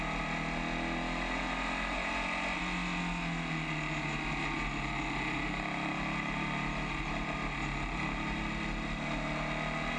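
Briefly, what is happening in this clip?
Onboard sound of a Formula First race car's air-cooled Volkswagen flat-four engine at racing speed.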